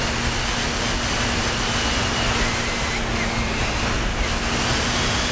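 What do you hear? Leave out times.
Constant wind rush and the steady drone of a radio-control model airplane's motor and propeller, heard from a camera riding on the plane in flight. A low hum runs under the rush, with a faint high whine that wavers in pitch.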